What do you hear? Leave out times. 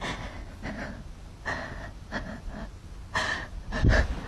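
Irregular gasps and hard breathing from a person.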